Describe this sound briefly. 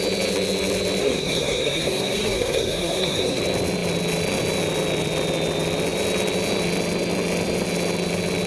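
DJI F550 hexacopter's six brushless motors and propellers running in flight, heard close from the onboard camera: a steady high whine with a lower hum beneath, its pitch dipping and recovering slightly a few times as the motors adjust their speed.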